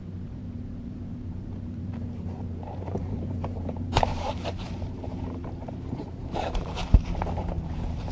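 Knocks, bumps and rustling of gear being handled in a kayak, with a sharp knock about four seconds in and a heavier low thump about seven seconds in.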